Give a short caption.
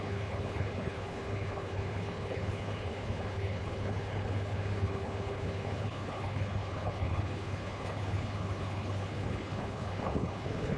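Heavy agricultural trenching machines running steadily while cutting drainage trenches and laying tile pipe: a continuous engine drone.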